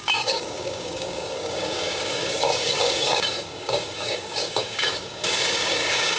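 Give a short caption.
Flat rice noodles (kuey teow) stir-fried in a hot black steel wok: a metal spatula scrapes and clanks against the wok over a steady sizzle.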